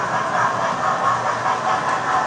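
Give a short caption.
Several model trains running on a model railway layout: a steady mechanical whir from their small electric motors and wheels on the track.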